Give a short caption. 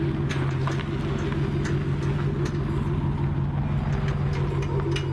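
Lifted 1990s Ford pickup truck's engine idling steadily, with a few faint clicks over it.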